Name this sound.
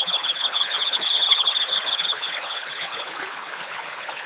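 cricket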